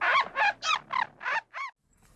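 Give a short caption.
Grey squirrel calling.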